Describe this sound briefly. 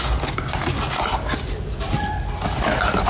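Cardboard phone box and its paper-card inserts being handled: dry scraping and rustling with scattered light taps and clicks.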